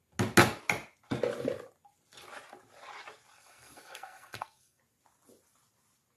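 A few sharp knocks of a stick-blender shaft and utensils against a plastic bucket and tabletop, then quieter scraping as a spatula stirs thick soap batter in the bucket, ending in a single click.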